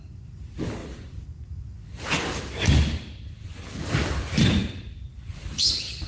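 Karate gi fabric snapping with sharp kata techniques and bare feet stamping on a wooden floor. After a faint swish about half a second in, two pairs of snaps with a thud come about two and four seconds in, and a last sharp snap comes near the end.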